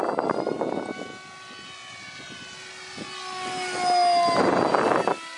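Brushless electric motor and 5-inch propeller of a foam RC MiG-29 model whining in flight, the pitch sliding down as it passes. Loud bursts of rushing noise in the first second and again near the end.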